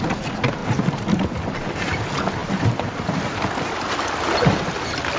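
Wooden handcarts rolling and rattling over wet stone paving, with many hurried footsteps and irregular wooden knocks.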